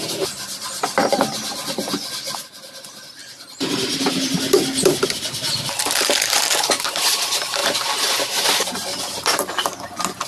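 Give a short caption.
Small metal engine parts clicking, knocking and scraping as they are handled and fitted by hand onto a motorcycle engine crankcase.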